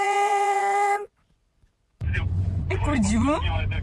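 A steady, single-pitched tone held for about a second, then a short break in the sound, then people's voices over a low rumble.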